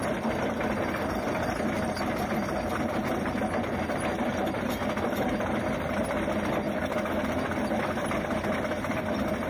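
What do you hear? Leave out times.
A Hyundai 480 excavator's rock trencher attachment, its rotating cutter head grinding into stony ground.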